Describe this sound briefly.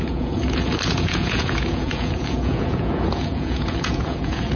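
Hands crushing and crumbling dusty gym chalk reforms into loose powder: a steady crackly crunching with scattered sharper snaps.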